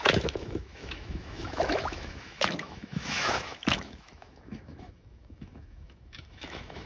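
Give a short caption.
Rubber boot wading through a shallow, rocky creek, water splashing and sloshing with the steps.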